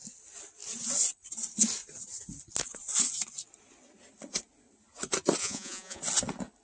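Foam packing and plastic wrap rubbing, scraping and crinkling in irregular bursts, with a few sharp knocks, as a heavy boxed battery is worked out of a tight-fitting foam insert. The sound drops off for a moment in the middle.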